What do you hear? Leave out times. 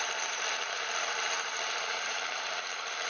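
Case IH 956 XL tractor's six-cylinder diesel engine working under heavy load, pulling a plough through mud, with mechanical rattling.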